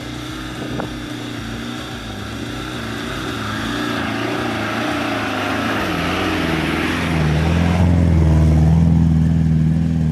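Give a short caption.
Land Rover Discovery's engine working hard as it climbs a muddy hill track.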